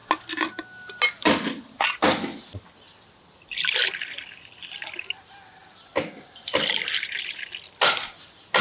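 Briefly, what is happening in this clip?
Metal lid of a glass preserving jar pried off with a hand lid opener.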